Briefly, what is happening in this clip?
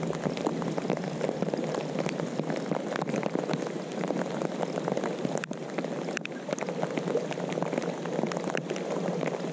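Rain falling on the lake: a steady hiss with many small drop ticks.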